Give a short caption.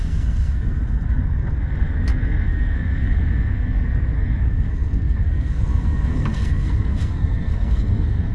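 Shinkansen bullet train running at speed, heard inside the passenger cabin.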